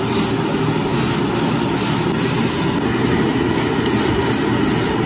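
Small paint roller rubbing back and forth as it spreads black paint over a wooden cabinet door, a steady scrubbing sound with repeated strokes.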